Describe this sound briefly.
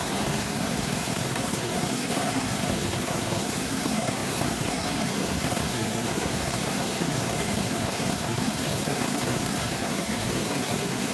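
A full-scale 3D-printed Rotating Detonation Rocket Engine combustor firing steadily: a loud, constant rush of noise with a steady mid-pitched tone held within it.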